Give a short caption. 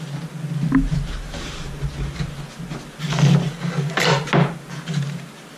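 Irregular clicks, knocks and rubbing of wood and clamps as a glued cedar strip is clamped and pressed into place on a canoe hull.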